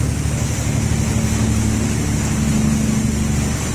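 Tour boat's engine running steadily while under way, a low even hum with a continuous rush of water beneath it.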